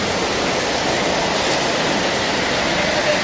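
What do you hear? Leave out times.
Shallow rocky stream rushing steadily over stones: an even, unbroken hiss of running water.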